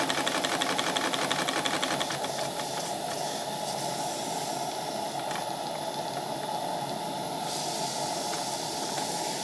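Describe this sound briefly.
Model steam engine running fast on live steam: a rapid, even mechanical clatter with steam hissing.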